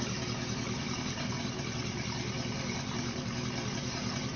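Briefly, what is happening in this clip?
Rebuilt 2008 Volvo Penta 5.7L GXi-J marine V8 engine running at a steady speed, with no change in revs.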